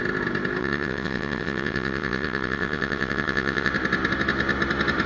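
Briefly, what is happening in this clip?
Yamaha RX100's two-stroke single-cylinder engine, fitted with a performance CDI, running as the motorcycle is ridden.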